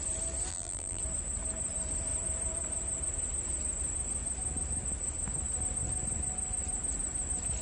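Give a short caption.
Steady high-pitched trilling of crickets, unbroken throughout, with a few sharp handling clicks.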